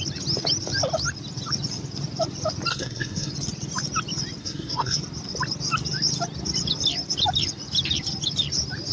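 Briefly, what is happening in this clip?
Grey francolins, an adult with young birds, give soft scattered peeps and clucks while foraging. The calls are short and fall in pitch.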